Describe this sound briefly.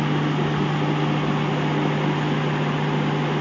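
Aquarium aeration running: a steady hum with a hiss of bubbling air from the air-driven sponge filters.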